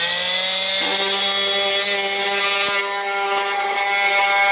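Rockwell Sonicrafter F30 oscillating multi-tool running with a steady buzz, its pitch still rising as it comes up to speed at the start. Its cutting blade is worked along the surface of a wooden floor board, shaving it down.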